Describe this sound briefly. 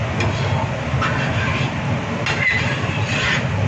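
Steel spoon stirring and scraping in a steel kadhai of thick curry, with short metal clinks and knocks.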